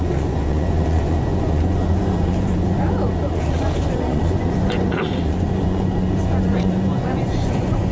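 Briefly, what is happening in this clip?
Coach engine and road noise heard from inside the passenger cabin.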